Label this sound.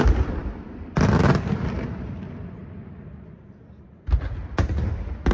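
fireworks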